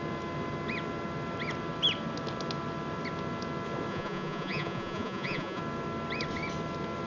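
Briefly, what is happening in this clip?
Embden gosling peeping from inside its pipped egg.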